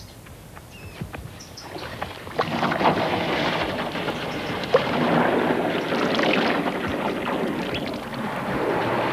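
African elephants drinking at a crowded waterhole: water sloshing and splashing from their trunks, starting about two and a half seconds in.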